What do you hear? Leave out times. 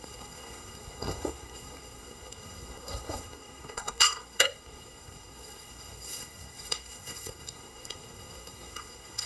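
Close-up eating sounds of instant noodles in spicy chili broth: slurping, chewing and smacking, with a spoon and fork clicking and scraping in the bowl. Scattered short sounds.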